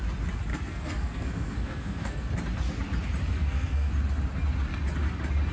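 Diesel freight train rolling by: a steady low rumble that grows a little louder about halfway through, with scattered faint clicks from the wheels.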